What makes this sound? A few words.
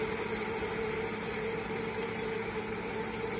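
blender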